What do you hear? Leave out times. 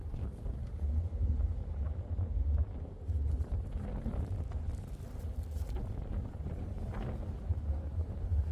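Wind buffeting the microphone, a loud gusty rumble, with a few brief faint rustles as a dog mouths a plush toy.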